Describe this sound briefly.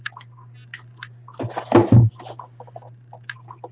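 Small cardboard boxes being handled on a tabletop, with scattered clicks, taps and rustles and a marker writing on a box.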